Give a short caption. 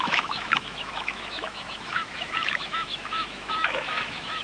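Waterfowl, Egyptian goose and ducks, calling over and over in short honks, in alarm at a python in the water.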